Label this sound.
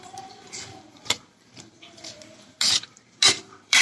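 spoon and bowl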